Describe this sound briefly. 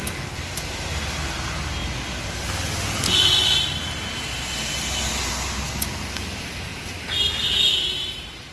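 Street traffic noise: a steady low rumble of vehicle engines and tyres.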